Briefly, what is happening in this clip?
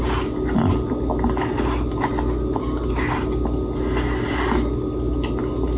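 A person chewing a mouthful of peanut butter and banana sandwich close to the microphone, over a steady low hum.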